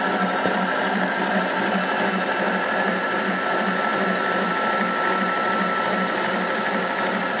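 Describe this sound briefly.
Milling machine table power feed motor whirring steadily as the table traverses.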